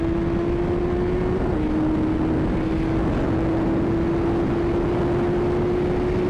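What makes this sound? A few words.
motorcycle engine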